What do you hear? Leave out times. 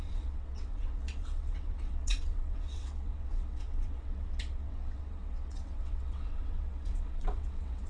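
Close-up eating sounds: wet chewing and lip smacks, with many short sharp clicks, as a person eats fried galunggong (round scad) and rice. A loud steady low hum runs underneath.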